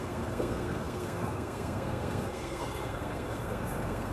gamla linköping, old tourist tram
Linköping, Sweden, 22 August